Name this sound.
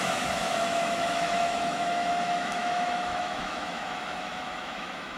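electric train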